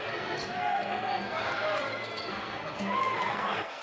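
Live game sound of a basketball being dribbled on a hardwood court, with short squeaks of shoes and crowd voices in the arena. The sound drops suddenly just before the end.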